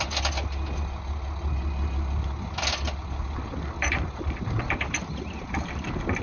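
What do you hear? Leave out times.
Tie-down chains and a chain binder clanking and rattling as they are unhooked from the front of a pickup on a flatbed trailer. A truck engine idles steadily underneath.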